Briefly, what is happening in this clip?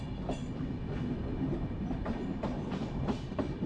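Wheels of the 11071 Kamayani Express passenger coaches rolling over the track and clattering across points as the train changes tracks, irregular clusters of sharp clicks and knocks over a steady rumble.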